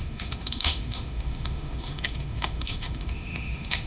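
Light, irregular clicks and taps of a toy robot figure being handled, its jointed parts knocking together. The loudest clicks come about half a second and a second in, and again near the end.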